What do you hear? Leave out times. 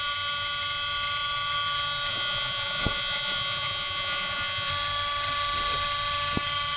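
Electric-motor-driven hydraulic gear pump running with a steady whine of many tones, under load with the oil forced over the relief valve at around 200 bar, working normally on ISO 32 mineral oil.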